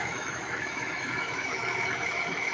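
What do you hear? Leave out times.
Kobelco SK220 crawler excavator running under load as it climbs its tracks onto a lowbed trailer. It is a steady engine and machinery noise with a high whine over it.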